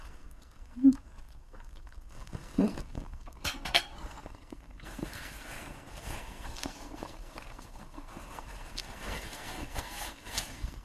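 Close-up eating sounds: a person chewing food, with a few sharp clicks of utensils early on and a soft steady chewing texture through the rest.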